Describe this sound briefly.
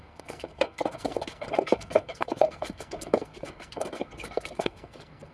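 Wooden pestle knocking against a mortar as green papaya salad is lightly pounded and tossed to combine it, not pulverised, with a spoon turning the shreds.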